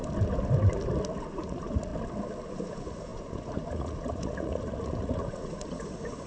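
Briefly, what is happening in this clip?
Underwater sound of a scuba diver's regulator breathing.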